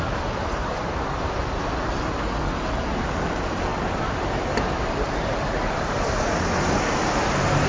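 City street traffic: cars, taxis and a van passing with a steady rumble of engines and tyre noise. It grows louder for a second or two about two seconds in, and a van's engine draws close near the end.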